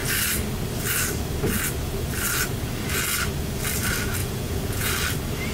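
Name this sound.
razor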